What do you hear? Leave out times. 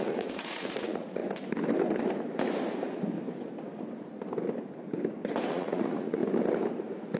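Many fireworks and firecrackers going off at once: a dense, continuous rumble of pops and bangs.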